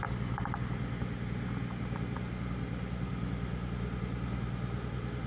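A steady low engine hum. A few short, high chirps come about half a second in.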